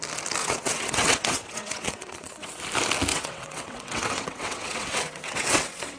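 Thin plastic garment bag crinkling and rustling irregularly as it is handled and pulled open, with a garment drawn out of it.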